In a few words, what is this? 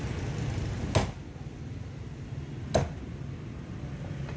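cleaver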